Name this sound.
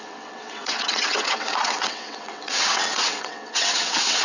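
water tap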